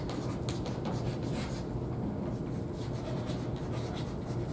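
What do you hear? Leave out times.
Chalk writing on a blackboard: a faint run of quick scratches and taps as the strokes of the letters are made.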